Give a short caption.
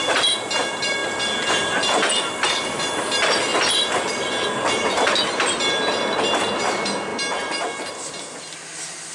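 Narrow-gauge train of open-sided carriages rolling past, wheels clattering with a thin steady squeal.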